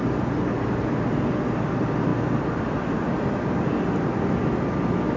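Steady low outdoor rumble with a light hiss, even throughout with no distinct events.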